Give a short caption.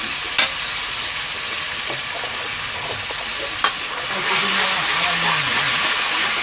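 Spices frying in hot oil in a metal karahi, with a metal ladle stirring and knocking against the pan in sharp clicks.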